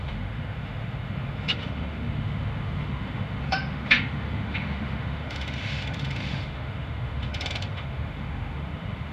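Steel hitch parts of a yoke carrier clinking and knocking as it is unhooked from a portable hydraulic livestock chute. A few sharp metal knocks come in the first half, the loudest about four seconds in, then a short scraping rattle and a brief clatter, over a steady low outdoor rumble.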